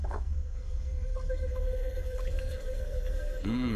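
A low steady rumble with a held tone, the kind of drone laid under a tense film scene, and a short pitched sound that rises and falls near the end.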